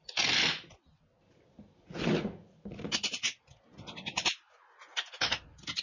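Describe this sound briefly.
Cordless impact driver hammering in several short bursts as it tightens the bolts on a steel flat-bar chair-leg frame, with a couple of brief hissing noises between bursts.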